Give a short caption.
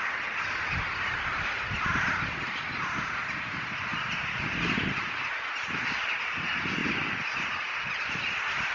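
A large flock of rooks cawing, a dense and continuous chorus of overlapping harsh calls.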